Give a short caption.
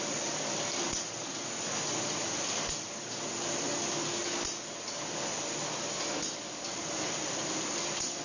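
Kirk Rudy mail-handling machine running: a steady whir and hiss.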